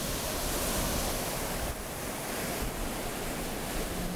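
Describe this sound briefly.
Loud, steady noise of wind and surf, with wind buffeting the microphone.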